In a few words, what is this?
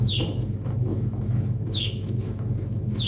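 bird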